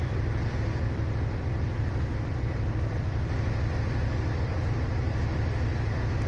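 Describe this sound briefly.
Diesel engine of a stationary passenger train running steadily at idle: a loud, unchanging deep drone.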